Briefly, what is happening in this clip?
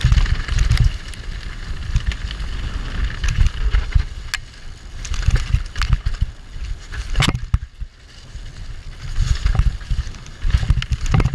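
YT Tues downhill mountain bike descending a rough rocky trail: tyres on dirt and rock, with frequent sharp knocks and rattles from the bike hitting rocks and roots, over a low rumble that swells and fades as wind hits the chest-mounted camera's microphone.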